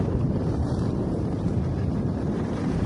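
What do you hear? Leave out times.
Wind buffeting the microphone of a camera carried by a skier going downhill.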